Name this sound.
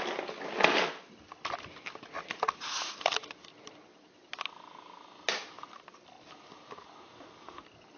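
crinkling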